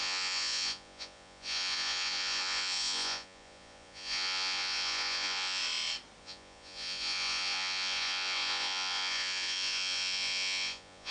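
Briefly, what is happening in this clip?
High-speed steel spindle gouge cutting a cove into a beefwood spindle on a running wood lathe.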